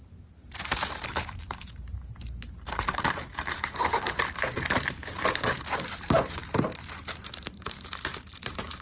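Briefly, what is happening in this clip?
Plastic shrink-wrap on a Blu-ray case being picked at and peeled, crinkling with irregular sharp crackles and short tearing sounds.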